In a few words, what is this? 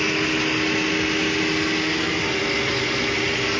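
motor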